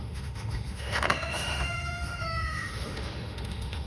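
A rooster crowing once, starting about a second in and lasting about two seconds, its pitch sliding gently down toward the end.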